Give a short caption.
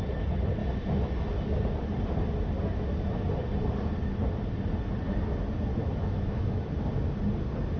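Steady mechanical rumble of an MRT station, with an escalator's machinery running as it carries riders down.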